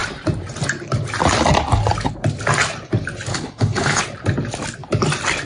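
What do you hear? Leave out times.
Electrolux Turbo Compacta 7 kg LTC07 washing machine agitating a load of bedding, the water sloshing in quick, regular swishes.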